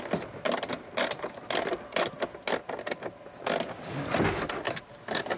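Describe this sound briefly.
Heater blower motor and its plastic fan cage being worked down out of the plastic blower housing under the dash: irregular plastic clicks, knocks, rattles and scrapes, with a few louder knocks.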